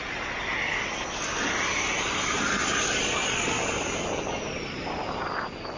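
A vehicle passing by, its noise swelling to a peak about two and a half seconds in and then fading, with a high whine that slowly falls in pitch.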